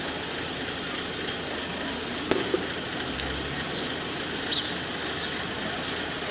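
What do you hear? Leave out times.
Military jeep's engine idling steadily.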